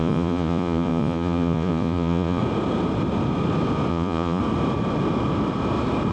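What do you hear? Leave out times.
Motorcycle being ridden at speed: the engine runs steadily under a constant rush of wind and road noise.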